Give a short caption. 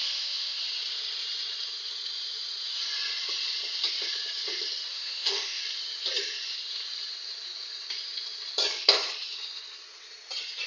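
Tilapia frying in oil in a steel wok with tomato, onion and garlic, a steady sizzle.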